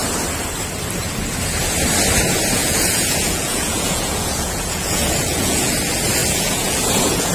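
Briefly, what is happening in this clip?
Sea waves washing onto a rocky, pebbly shore.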